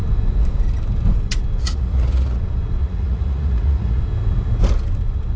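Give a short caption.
Steady low rumble inside the cockpit of a Bombardier Challenger 605 taxiing, from its idling turbofans and its wheels rolling on the taxiway. A few short sharp knocks cut through it.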